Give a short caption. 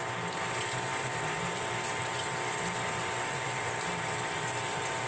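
Aquarium water circulating and bubbling steadily, with fine bubbles streaming up through the tank, over a steady hum.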